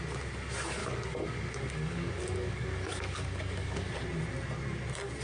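3D printer running, its stepper motors humming in steady tones that shift in pitch every so often. A few light clicks and rustles come from a cardboard box being opened.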